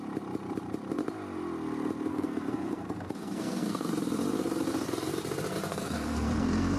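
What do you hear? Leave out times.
1990 Kawasaki KX500 single-cylinder two-stroke dirt bike, fitted with an FMF Gnarly expansion chamber and Pro Circuit R-304 silencer, idling with a steady pulsing beat.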